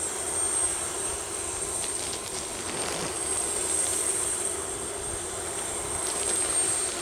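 Turbofan jet engines of an Antonov An-74 running on the ground at idle: a steady high whine over a low hum.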